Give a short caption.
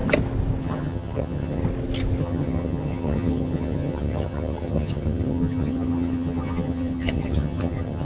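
Steady electric motor hum on a small fishing boat.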